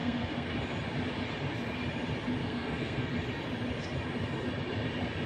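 Express passenger train hauled by a WAP-7 electric locomotive running past at a distance: a steady running noise of wheels and coaches on the track, with a short click near the end.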